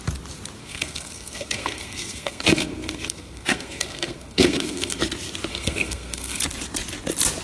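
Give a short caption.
A cured epoxy puck and plastic mixing cups handled and set down on plastic sheeting: scattered taps and knocks with crinkling plastic.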